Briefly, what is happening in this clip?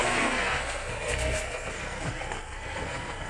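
Vehicle driving along a rough forest track: a steady engine rumble mixed with ride and wind noise.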